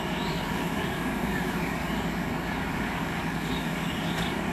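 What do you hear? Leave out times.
JCB 4DX backhoe loader's diesel engine running steadily under working load as the backhoe arm digs and swings.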